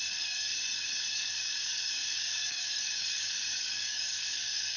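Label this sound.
robot arm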